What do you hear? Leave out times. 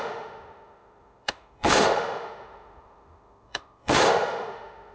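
Unsuppressed 10.5-inch AR-15 pistol in 300 Blackout firing subsonic 220-grain Sierra MatchKing rounds.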